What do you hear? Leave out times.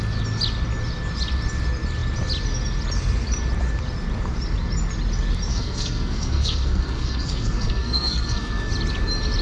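Outdoor street ambience with small birds chirping throughout. A vehicle passes.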